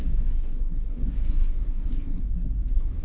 A 20 minute meditation in the quiet/prayer room of the Wellbeing Centre at Oxford Brookes University (Pair of Sennheiser 8020s either side of a Jecklin Disk recorded on a SD MixPre6).
Headington Rd, Oxford, UK